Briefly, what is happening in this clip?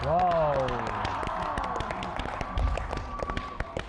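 Audience clapping and cheering.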